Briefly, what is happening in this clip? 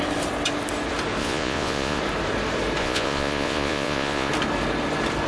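Forge fire burning steadily: an even rushing noise with a low hum.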